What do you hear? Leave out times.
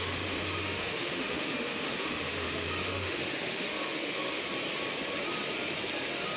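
Steady rush of a waterfall's falling water, an even noise that holds at one level throughout.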